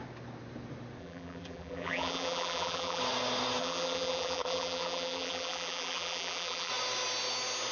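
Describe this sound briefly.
A few light clicks over a low hum.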